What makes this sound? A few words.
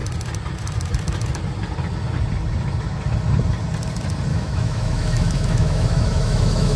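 steam locomotive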